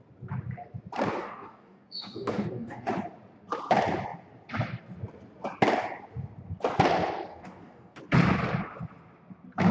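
A squash rally: the ball is struck by rackets and smacks off the court walls, a sharp, echoing hit roughly every second. A brief high squeak comes about two seconds in.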